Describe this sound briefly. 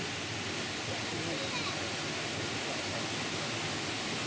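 Steady rushing of the Aira Force waterfall pouring through its rocky gorge beneath a stone bridge.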